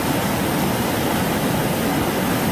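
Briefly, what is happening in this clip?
Fast-flowing muddy floodwater rushing in a river torrent: a loud, steady, even rushing noise with no breaks.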